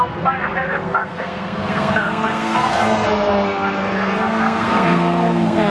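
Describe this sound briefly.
Peugeot 206 GTi race cars' four-cylinder engines running hard as a pack of cars comes through a corner and past. Several engine notes overlap, rising and falling in pitch over and over as the cars lift, brake and accelerate.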